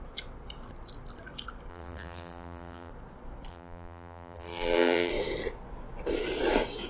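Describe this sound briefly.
A person eating Hokkien prawn mee, yellow noodles in prawn broth: wet chewing and small mouth clicks throughout.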